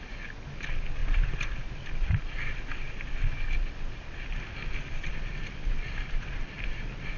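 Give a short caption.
Mountain bike rolling over a dirt singletrack: steady tyre rumble and wind noise.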